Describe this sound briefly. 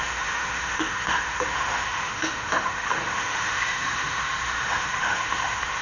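Minced pork sizzling steadily in a non-stick frying pan while being stirred with a metal tablespoon, the spoon scraping and clicking against the pan now and then.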